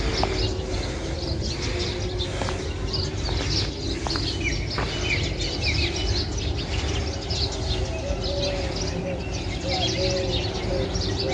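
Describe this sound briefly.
Many small birds chirping over a steady low rumble of outdoor background noise.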